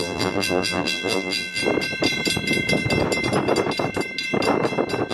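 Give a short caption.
Western Railroad Supply 222 mechanical level-crossing bell starting up and ringing continuously with fast, rapid strokes and several steady ringing tones, over uneven background noise.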